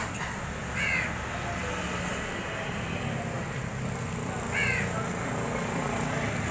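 A crow cawing twice, about four seconds apart, over steady background noise.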